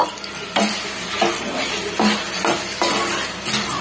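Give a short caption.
Wooden spatula stirring boondi through sugar syrup in a nonstick frying pan.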